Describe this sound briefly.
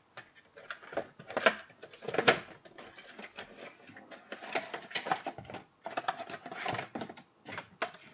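Trading-card box and packs being opened by hand: irregular crinkling, tearing and clicking of wrappers and cardboard.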